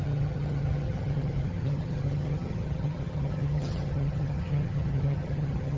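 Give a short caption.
Road and engine noise inside a pickup truck's cabin as it drives slowly on a wet road: a steady low rumble.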